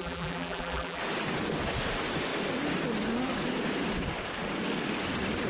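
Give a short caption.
Fast-flowing river water rushing and splashing around a drifting inflatable raft, with wind buffeting the microphone.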